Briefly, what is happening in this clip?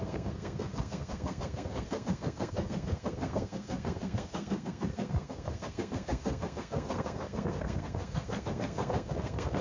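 Ivatt Class 4MT 2-6-0 steam locomotive working under steam, its chimney exhaust beating in a fast, even rhythm over the clatter of wheels on rail, heard from the cab.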